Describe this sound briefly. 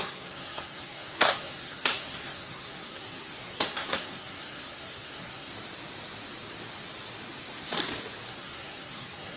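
A steady hiss of forest background.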